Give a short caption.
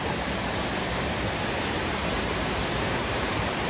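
Steady rush of falling and flowing water from a waterfall and creek, an even hiss that grows slowly louder.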